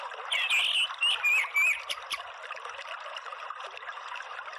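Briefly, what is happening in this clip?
Orange-headed thrush (anis merah) calling in about five bursts of fast, twittering chatter, the 'ngeriwik' call, over the steady rush of running water.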